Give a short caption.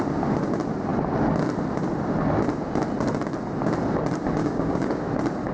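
Aerial firework shells bursting in a rapid barrage, their bangs and crackles overlapping into a continuous loud din with no gaps.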